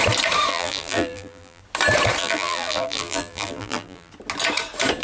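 Recoil starter of a two-stroke Tecumseh lawn-mower engine pulled three times, each pull a rattling spin of about a second as the engine turns over with its spark plug out for a spark test.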